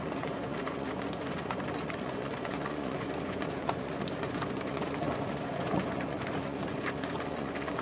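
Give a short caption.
Vehicle running, a steady hum with a constant drone, with a few small clicks scattered through.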